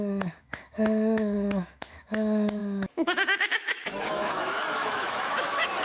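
Four drawn-out vocal-like notes, each under a second and falling slightly in pitch at the end. About two and a half seconds in comes a quick stuttering laugh, and then a crowd laughing and chattering.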